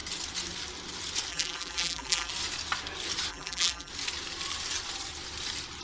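Aluminium foil crinkling and rustling as it is unwrapped by hand from a foil-wrapped sandwich roll, a continuous irregular crackle. A faint steady low hum runs underneath.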